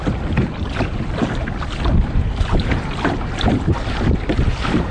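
Wind buffeting the camera microphone on a moving kayak, with irregular splashing of water around the hull.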